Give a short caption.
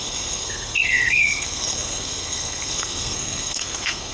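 Steady high-pitched chorus of crickets.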